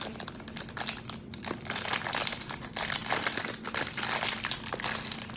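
Crinkly plastic wrapper of a small toy surprise packet being picked and pulled open by hand, giving a run of irregular crackles.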